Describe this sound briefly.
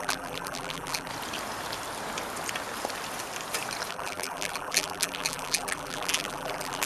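A litter of Hovawart puppies eating from stainless-steel bowls in a wire rack.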